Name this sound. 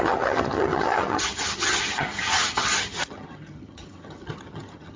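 scrubbing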